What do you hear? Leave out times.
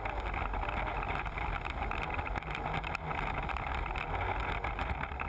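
Sea-Doo personal watercraft engine running at speed, with rushing water and spray against the hull.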